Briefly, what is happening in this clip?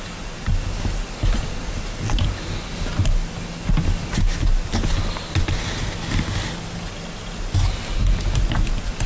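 Camera handling noise: irregular soft clicks and low thumps, about a dozen, as the camera is moved and repositioned, over a faint steady hum.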